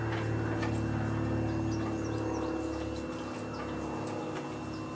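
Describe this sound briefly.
Potter's wheel running with a steady, many-toned hum while a leather-hard bowl is trimmed, with a few light clicks of the tool. Faint bird chirps sound in the background.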